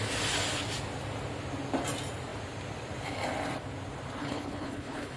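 Chapatis being slid and shuffled by hand on a cast-iron tawa: a few brief dry scraping rustles and one sharp click about one and a half seconds in, over a steady low rush.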